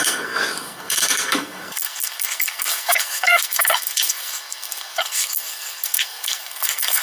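Milling machine head being wound round on its nod screw to change its tilt: a rough metallic grinding clatter that stops abruptly about one and a half seconds in. It is followed by a few short, high, wavering squeaks and scattered light clicks, with a quick run of clicks near the end.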